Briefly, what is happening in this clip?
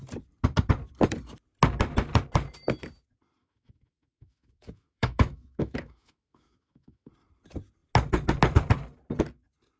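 Bench chisel chopping the waste out between dovetail pins in MDF and plywood, guided down a clamped MDF block.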